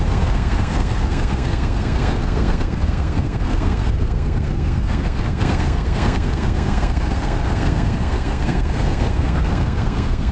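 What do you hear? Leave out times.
Storm surf breaking and washing up a sandy beach, a loud continuous rush of water. Strong wind buffets the microphone, adding a heavy low rumble.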